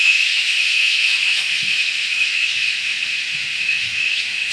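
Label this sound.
insects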